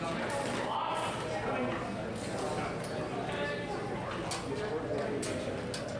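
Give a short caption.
Steel practice rapiers and daggers meeting during a bout: a scattered series of sharp clicks and clinks.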